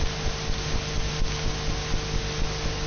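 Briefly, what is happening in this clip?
Steady low hum with a fast, even throbbing pulse and background hiss, a machine or electrical noise on the film transfer's soundtrack.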